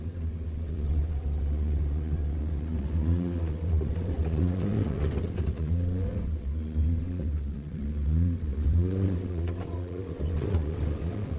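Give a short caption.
An off-road 4x4's engine runs under load in low gear with a heavy low rumble, pulling along a rutted mud trail.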